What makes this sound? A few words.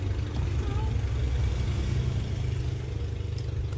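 screwdriver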